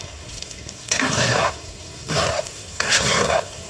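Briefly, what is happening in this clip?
Metal slotted spatula scraping and tossing shrimp fried rice in a honeycomb-textured frying pan, over a light sizzle of stir-frying. After a quieter stretch.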